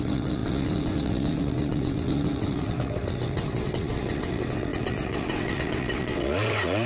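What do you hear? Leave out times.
Husqvarna 3120XP big-bore two-stroke chainsaw idling steadily with a rapid pulsing beat.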